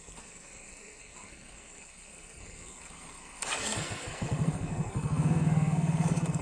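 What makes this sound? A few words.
engine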